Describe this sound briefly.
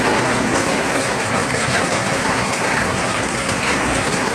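Heavy rain falling in a steady hiss, with scattered louder drops and taps.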